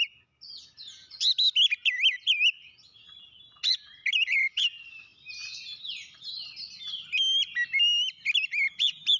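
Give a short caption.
Oriental magpie-robin (kacer) singing loudly.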